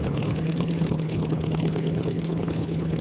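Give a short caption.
1916 Sturtevant supercharged 555 cubic-inch aluminium V8 aero engine running in the Romano Special race car as it drives off slowly.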